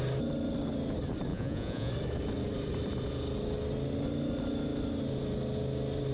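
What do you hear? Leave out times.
Off-road race truck's engine running at speed over desert dirt, its pitch rising and falling with the throttle.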